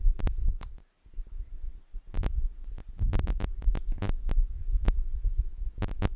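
Irregular clicks and low thumps from handwriting on a device close to the microphone, with a quieter pause about a second in.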